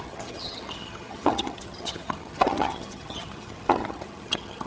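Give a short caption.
Tennis balls struck with a racket from the baseline and bouncing on a hard court.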